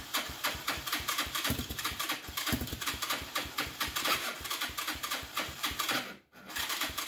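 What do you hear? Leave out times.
Bashan ATV's electric starter cranking the engine in repeated attempts without it catching.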